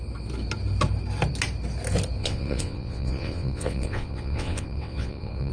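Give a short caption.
Scattered light clicks and taps of parts being handled around a car's ABS module and brake lines, a few sharp ones standing out, over a steady low hum and faint steady high tones.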